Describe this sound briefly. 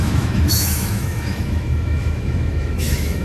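Freight train of boxcars and covered hoppers rolling past a grade crossing: a steady, heavy rumble of steel wheels on rail.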